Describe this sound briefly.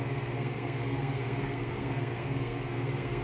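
Steady low mechanical hum with several held tones, like a motor or fan running.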